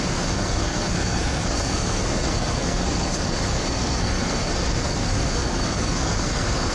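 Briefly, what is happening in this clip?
Steady, dense machinery noise of a metal-strip rolling-mill line running, with a thin steady high whine throughout.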